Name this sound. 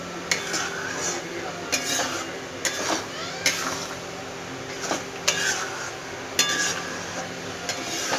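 spatula stirring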